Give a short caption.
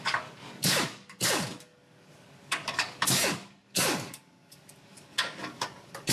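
Pneumatic impact wrench on a long extension rattling bolts loose under a Toyota Land Cruiser 80 Series. It goes in six short bursts, grouped in three pairs, and each burst ends in a falling whine as the tool spins down.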